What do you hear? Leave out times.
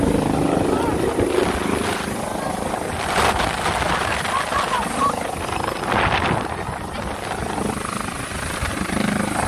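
Airbus H145 air-ambulance helicopter landing, its rotor beat and twin turbine engines loud.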